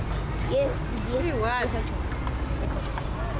Soundscapes > Urban
20251024 ParcCanBatllo Humans Voices PingPong Energetic
Energetic, Humans, PingPong, Voices